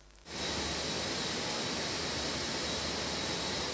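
Steady, even machinery noise in an ore-processing plant hall, with a low hum beneath it. It starts about half a second in and cuts off at the end.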